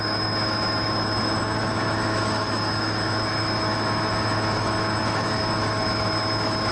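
Drifter ultralight's two-stroke engine and propeller running at a steady cruise setting in flight, an even drone that holds its pitch throughout, with a thin high whine riding over it.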